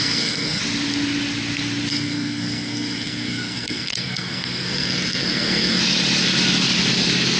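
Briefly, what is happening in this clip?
Distant road traffic, vehicle engines and motorcycles, swelling and fading several times as they pass.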